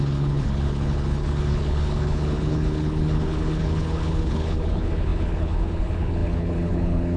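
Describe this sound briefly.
A remote-controlled jet car running flat out, heard from inside the cabin.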